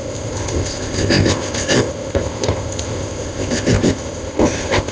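Knife scraping and cutting at raw chicken wings to trim them into chicken lollipops: irregular, faint rasping scrapes with a few sharper knocks.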